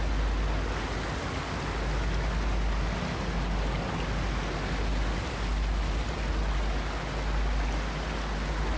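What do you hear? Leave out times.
Shallow mountain stream rushing over rocks and small rapids, a steady, even rush with a deep rumble underneath.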